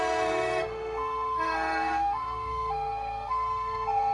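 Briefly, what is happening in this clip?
Several emergency-vehicle sirens sounding together, their wailing pitches sliding up and down across one another over a steady held tone.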